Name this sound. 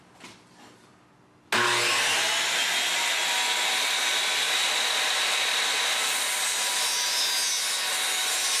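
circular saw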